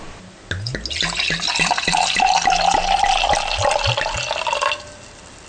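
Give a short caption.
Liquid poured and dripping into a glass as the production company's sound logo.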